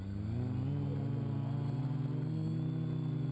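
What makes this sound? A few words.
multicopter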